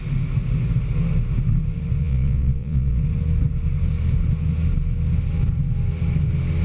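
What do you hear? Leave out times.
Single-seat racing powerboat running flat out, heard from on board.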